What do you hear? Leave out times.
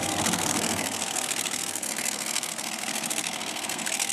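Top Dragster race car engines running loudly and steadily.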